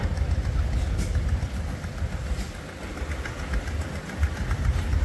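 An engine running with a low, pulsing rumble.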